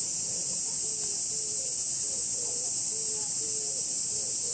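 Cicadas in the summer trees, a steady high-pitched buzzing that does not let up, with short low notes repeating faintly beneath it.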